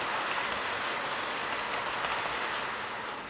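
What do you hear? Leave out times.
Model railway flat wagons of a rolling-road train running past on the track.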